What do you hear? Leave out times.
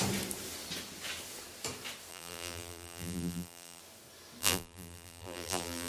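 Old KONE-modernised elevator in use.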